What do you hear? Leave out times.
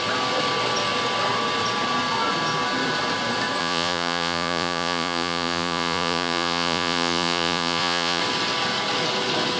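Steady mechanical whir of the small electric motors running a miniature HO-scale layout's model fairground rides, with several steady humming tones held throughout.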